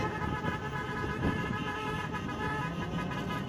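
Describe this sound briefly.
Several car horns sounding together and held on in a car convoy, their pitches shifting a few times.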